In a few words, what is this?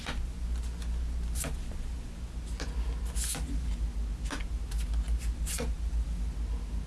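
cards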